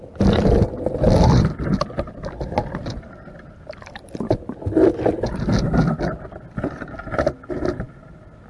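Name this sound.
crab trap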